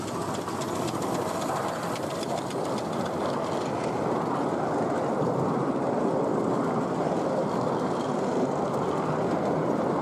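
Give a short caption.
Miniature railway train passing close by: a small steam locomotive hauling open passenger coaches. The rumble of its wheels on the rails swells steadily as it approaches and stays loud as the coaches run past.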